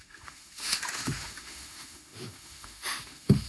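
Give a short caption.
A hooked crappie splashing at the surface and being swung out of the water into the boat, with handling noise and several dull knocks.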